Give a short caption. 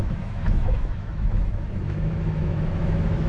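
Car driving on wet pavement, heard from inside the cabin.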